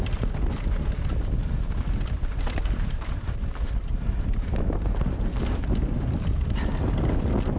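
Wind buffeting an action camera's microphone on a mountain bike riding fast down a dirt singletrack. Frequent small clicks and rattles from the bike jolting over the bumpy trail come through the rumble.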